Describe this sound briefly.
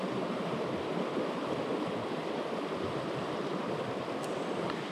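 Mountain river rushing over rocks and shallow rapids, a steady even noise, with a few faint clicks scattered through it.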